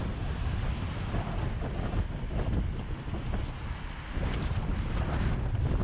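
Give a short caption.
Steady low rush of wind buffeting a GoPro action camera's microphone as a bicycle rides along city streets, with car traffic around.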